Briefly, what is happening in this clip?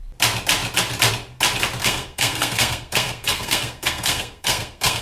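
Manual typewriter being typed on.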